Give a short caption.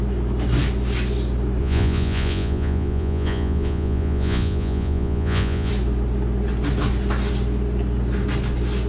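A spatula spreading frosting over a cake's top, making soft, repeated scraping swishes.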